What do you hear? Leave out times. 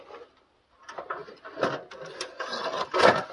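Thin sheet-metal panels of a folding Winnerwell ultralight wood stove being unfolded and clipped together by hand: a run of light metallic clicks, clanks and scrapes.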